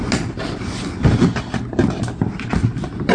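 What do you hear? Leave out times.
Knife cutting and scraping through a corrugated cardboard box, with irregular scratches, clicks and knocks as the cardboard is worked and handled.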